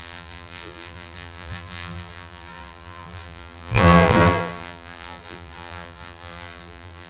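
A wooden kitchen cabinet door swinging shut against its frame: two quick wood-on-wood knocks about a third of a second apart, a little past halfway.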